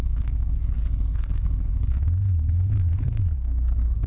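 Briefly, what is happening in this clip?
Dirt bike engine running while riding a trail.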